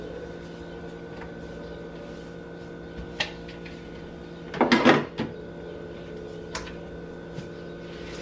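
Dishes and kitchen items being moved and set down at a sink during cleanup: a few light knocks and one louder clatter about four and a half seconds in, over a steady low hum.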